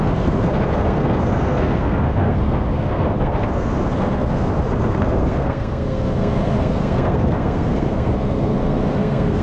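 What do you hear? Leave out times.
Spring-runoff water rushing, a loud steady roar of flowing water.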